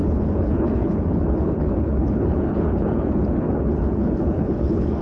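Volcanic eruption rumbling steadily, a deep continuous roar as ash billows from the vent and an ash flow pours down the mountainside.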